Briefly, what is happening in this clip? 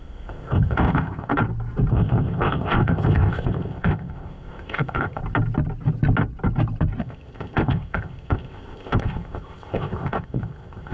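Small waves slapping and knocking irregularly against the plastic hull of a sit-on-top fishing kayak, over a steady low rumble of water and wind.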